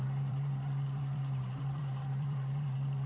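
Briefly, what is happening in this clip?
A car-hauler truck's engine idling with a loud, steady low hum.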